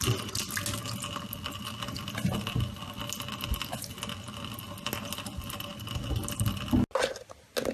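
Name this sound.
tap water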